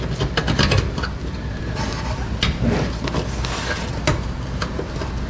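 A few light metallic clicks and clinks from a steel clip-in nut being handled and pushed into a slot in a car's frame rail: a small cluster about half a second in, then single sharp clicks twice more.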